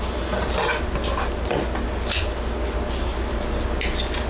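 Light clicks and clinks of tableware and plastic takeout containers being handled, then a quick cluster of snips near the end as kitchen scissors cut cold noodles in the bowl.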